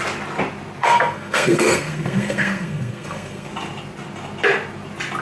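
A few sharp clicks and clatters of small hard objects and packaging being handled, the loudest about one and a half seconds in, with a softer click near the end.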